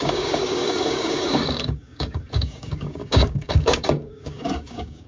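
DeWalt cordless driver fitted with a right-angle attachment runs for about a second and a half, driving a screw with a washer into a cabinet panel, then stops. A string of clicks and a few heavy knocks follow.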